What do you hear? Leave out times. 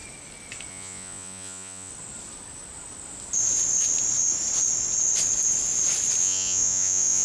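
Steady, high-pitched trilling chorus of night insects in the forest.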